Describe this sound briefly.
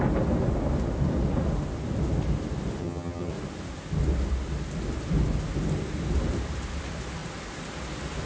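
Steady rain falling.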